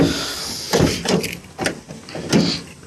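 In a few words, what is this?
car door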